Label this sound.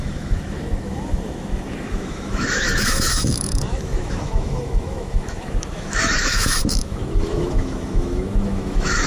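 fishing reel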